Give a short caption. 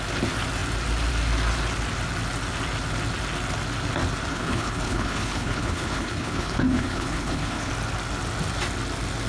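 King prawn curry with aubergine and potato sizzling steadily in a frying pan while a wooden spoon stirs it. There are a few sharp knocks of the spoon against the pan.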